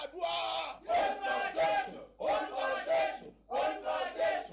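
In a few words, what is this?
male voice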